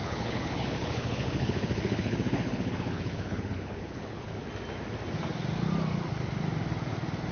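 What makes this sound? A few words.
rain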